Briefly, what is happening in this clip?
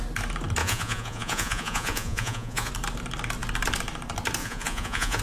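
Typing on a computer keyboard.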